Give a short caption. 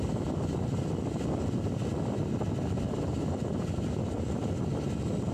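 Steady diesel engine noise heard from inside a light dump truck's cab while an excavator loads soil.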